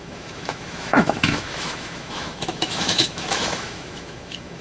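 Small metal die-cast toy cars clicking and clattering as they are handled, set down and picked up: one sharp click about a second in, then a short run of light clicks and rattles.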